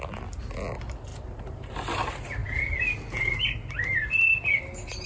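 A small bird sings a warbling, chirping phrase about halfway through, over a low steady rumble. Faint scrapes and taps of a slag skimmer working in the furnace crucible come before it.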